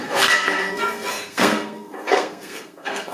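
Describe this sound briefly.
Hollow square steel tube knocking and sliding against the bed and vise of a metal-cutting band saw as it is positioned and clamped: a series of irregular metal clanks and knocks.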